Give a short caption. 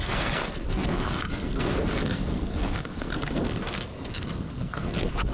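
Skis slashing through deep powder snow in a run of turns, each turn a surge of rushing noise, with wind buffeting the microphone.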